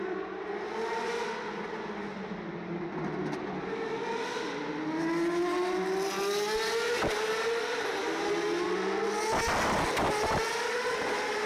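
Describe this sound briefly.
Open-wheel racing cars running past on the circuit, their high-revving engines climbing in pitch again and again as they accelerate through the gears, several cars overlapping.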